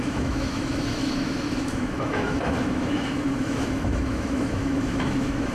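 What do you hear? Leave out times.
Steady low hum from a microphone and PA system.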